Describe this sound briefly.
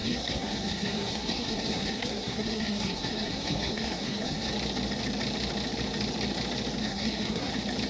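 South Bend lathe running steadily, its spindle turning a 5/8-inch end mill that is milling a V into a metal block held on an angle plate on the cross slide. The machine drones evenly with a steady high whine over it, at a spindle speed the machinist thinks may be a bit slow for this end mill.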